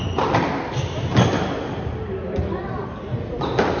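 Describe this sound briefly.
Squash rally.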